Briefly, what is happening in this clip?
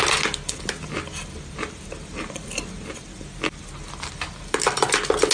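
Close-miked ASMR bites and chewing of dry, crumbly white cookies.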